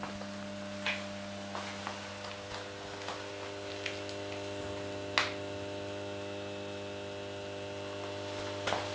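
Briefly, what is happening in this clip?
The old 125 W magnetic choke ballast of a mercury-vapour lamp hums steadily at mains frequency.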